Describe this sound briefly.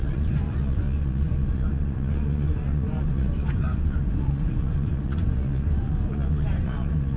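Airliner cabin noise inside an Airbus A319 descending to land: a steady, loud low rumble of engines and airflow.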